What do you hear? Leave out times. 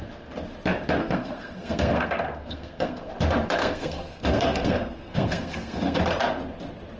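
Table football in play: irregular sharp knocks and clacks as the ball is struck by the figures and bangs around the table, with a few hard shots much louder than the lighter taps.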